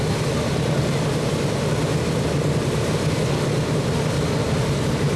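Boeing B-17G Flying Fortress's Wright R-1820 Cyclone radial engines running steadily on the ground, a loud, even low rumble of several piston engines turning propellers.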